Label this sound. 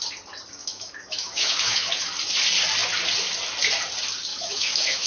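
running water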